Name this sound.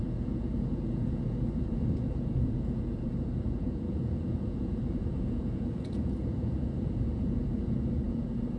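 car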